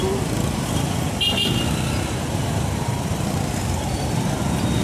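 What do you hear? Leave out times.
Busy street traffic of motorcycle taxis and cars, a steady low rumble, cut by short high horn toots.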